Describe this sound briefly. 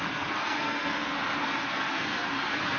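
CNC plasma cutting torch cutting through a steel beam, a steady loud hiss with no breaks.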